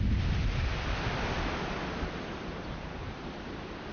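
Heavy wind buffeting the microphone, the low rumble of the gust dying down over the first two seconds and leaving a steady rushing hiss.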